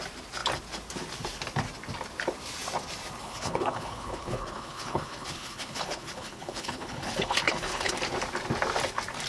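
Hand-washing a squirrel skin in a plastic bucket of soapy water: irregular sloshing, squelching and small splashes as the skin is squeezed and swished through the suds.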